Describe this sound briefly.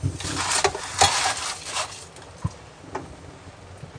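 Camp cooking gear being handled on a wooden counter.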